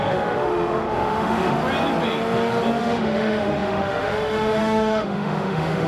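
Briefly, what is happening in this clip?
Several four-cylinder tuner race cars running on a dirt oval. Their engines rev up and down through the corners and down the straights, with several overlapping pitches rising and falling.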